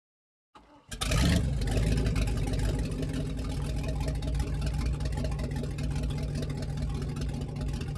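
An engine starts up about a second in with a brief loud rev, then runs steadily.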